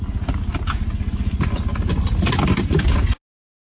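Mercedes-Benz 300CE's M104 straight-six idling, heard from inside the cabin, with clicks and a knock of something being handled near the end. The sound cuts off abruptly a little over three seconds in.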